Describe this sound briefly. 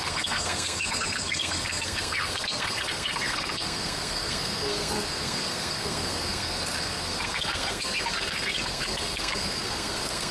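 Stripe-throated bulbuls calling in repeated bursts of quick chattering notes, over a steady high insect drone.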